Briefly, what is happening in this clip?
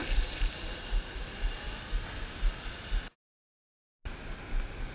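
Traffic on a rain-wet street.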